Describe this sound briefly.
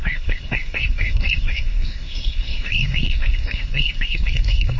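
Ospreys calling at the nest.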